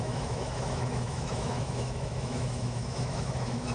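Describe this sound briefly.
Combine harvester running steadily while cutting standing wheat, heard from inside the cab: a constant low drone of engine and threshing machinery with an even hum.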